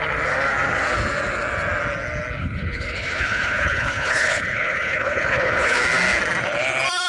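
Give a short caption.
A large flock of sheep and lambs bleating, many wavering calls overlapping one another almost without a break.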